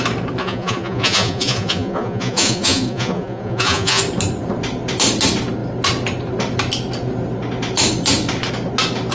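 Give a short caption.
Torque wrench clicking over on one cylinder-head bolt after another as the head bolts are rechecked for torque.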